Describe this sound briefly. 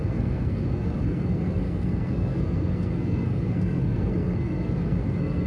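Steady cabin noise inside an Airbus A320-214 descending toward landing: a low, even rumble of airflow and its CFM International CFM56-5B engines, with faint steady whining tones above it.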